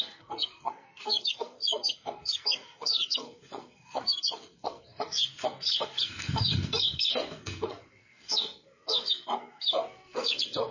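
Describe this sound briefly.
Baby chicks peeping rapidly and continuously in high cheeps, over a mother hen clucking in a steady, even rhythm.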